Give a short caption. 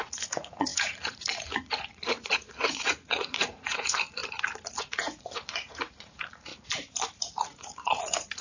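Close-miked wet chewing and lip-smacking of black bean noodles and spicy stir-fried baby octopus: a fast, steady run of sticky clicks.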